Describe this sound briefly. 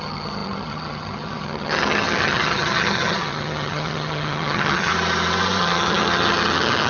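Large Fendt farm tractor's diesel engine pulling away and accelerating under heavy load, heard in several short cut-together passes. The engine pitch climbs as it speeds up.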